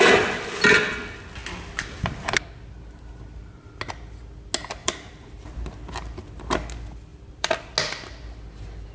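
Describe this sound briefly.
Bubble wrap and plastic packing rustling and crinkling as metal exhaust header pipes are unwrapped and handled.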